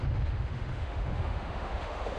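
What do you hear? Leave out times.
Wind buffeting the microphone with a heavy, steady rumble, over small waves washing and splashing against the rocks at the water's edge.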